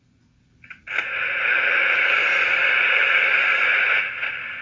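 Royce I-600 23-channel mobile CB radio switched on: a click about a second in, then steady receiver static hissing from its speaker, easing off a little near the end.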